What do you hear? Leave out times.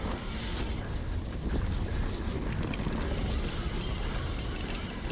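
Wind rushing over the microphone and mountain bike tyres rolling over a dirt singletrack at speed, with scattered knocks and rattles from the bike over bumps and roots.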